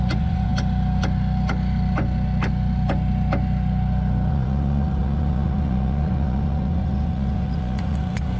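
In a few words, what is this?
hammer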